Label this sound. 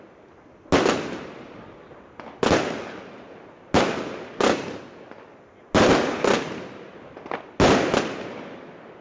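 fireworks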